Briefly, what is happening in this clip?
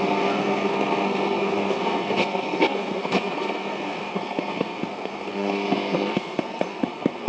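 Bush TR130 radio's speaker hissing with static between stations.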